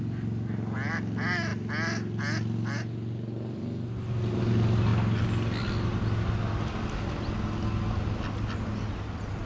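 A duck quacking five times in quick succession, over a steady low hum. Partway through the hum gives way to a steady rushing noise, and the quacking starts again near the end.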